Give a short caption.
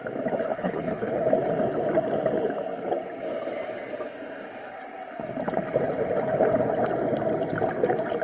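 Scuba diver breathing through a regulator underwater.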